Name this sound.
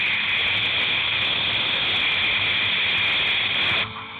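snowmobile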